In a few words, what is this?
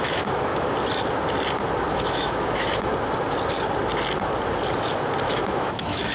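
water filter pump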